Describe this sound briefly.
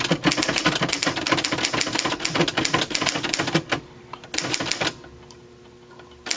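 A 1952 Remington Super-Riter manual desk typewriter being typed on: quick runs of sharp clacks as the typebars strike the platen. The runs come in bursts broken by pauses.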